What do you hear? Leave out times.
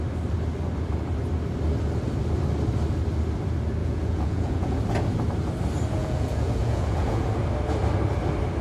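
Toei Asakusa Line 5300 series subway car running, heard from above its VVVF inverter, with a steady deep rumble of wheels on track.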